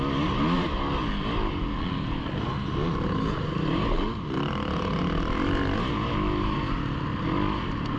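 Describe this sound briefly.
Dirt bike engine ridden hard in a race, revving up and down over and over with the throttle and gear changes, with other dirt bikes running close by.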